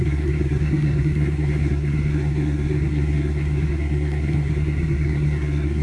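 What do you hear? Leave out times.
2007 Mercedes-Benz E63 AMG's 6.2-litre V8 with resonators and secondary catalytic converters deleted, cold-started.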